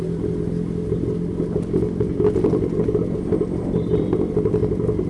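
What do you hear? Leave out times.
Fiat Punto's engine pulling under load up a steep climb, heard from a camera mounted on the outside of the car.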